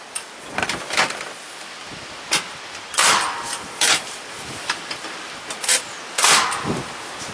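Pneumatic nail gun firing nails into timber: about eight sharp shots at irregular intervals, the two loudest about a third and three quarters of the way through.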